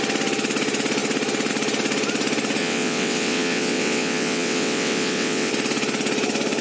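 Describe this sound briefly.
A boat's inboard engine running steadily under way, a constant hum with a knocking throb, over the hiss of the wash churning along the hull.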